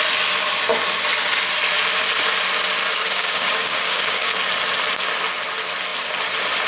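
Beef steak sizzling as it sears in hot oil in a stainless steel pan: a steady frying hiss that grows louder near the end.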